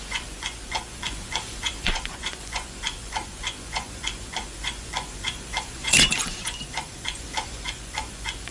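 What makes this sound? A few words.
clock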